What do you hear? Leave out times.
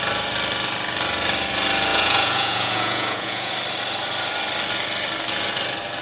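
A turning tool cutting golden cypress spinning on a Record Power Coronet Herald wood lathe: a hissing, rasping peel of shavings in several long passes over the lathe's steady motor hum.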